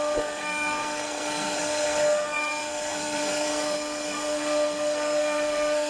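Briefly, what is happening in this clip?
CNC router spindle running with a steady whine while its bit carves a relief pattern into a wooden board, the cutting noise wavering as the bit moves through the wood.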